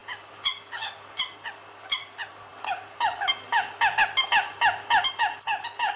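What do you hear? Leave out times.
American coots calling.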